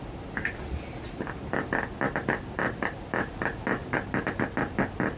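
Small plastic clicks of a twist-up deodorant stick's dial being turned, a fast run of about five clicks a second starting about one and a half seconds in, after a single faint click about half a second in.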